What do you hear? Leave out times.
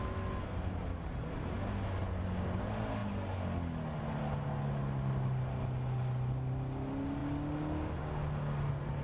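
Caterham Academy race car's 1.6-litre Ford Sigma four-cylinder engine at racing speed, heard from the open cockpit.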